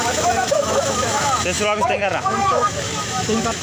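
Speech: a man talking, with other voices in the background.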